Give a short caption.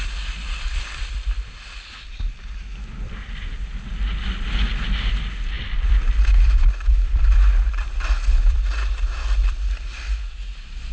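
Skis turning down a groomed piste, the edges hissing and scraping over the snow in waves with each turn, under heavy wind rumble on the action camera's microphone.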